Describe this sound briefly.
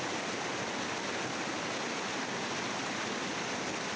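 River water rushing over rocks, a loud steady rush.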